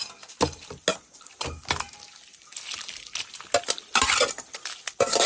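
A utensil stirring and scraping against a dish, with irregular clinks. The scrapes are louder and longer in the second half.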